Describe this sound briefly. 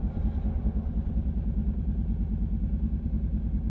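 ATV engine running steadily at low trail speed, heard up close from a camera on the quad's front rack, its firing pulses giving an even low chug.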